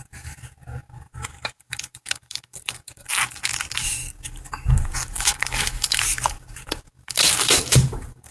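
Handling noise from a plastic action figure and its small accessories being handled on a tabletop: scattered plastic clicks and rustles, loudest in a rough scraping burst about 7.3 seconds in. The sound cuts off to dead silence about a second before the end.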